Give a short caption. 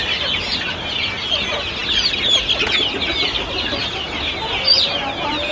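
A flock of caged chickens calling continuously, a dense chorus of many overlapping short, high peeps.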